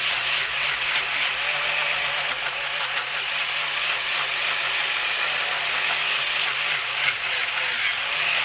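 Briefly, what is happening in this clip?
Small handheld power tool running steadily as it grinds and sands the carved pine wood of a chainsaw-sculpted Christmas tree, with a steady motor hum under a rasping grind.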